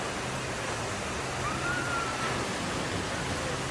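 Steady rushing of water pouring from waterslide outlets into a pool.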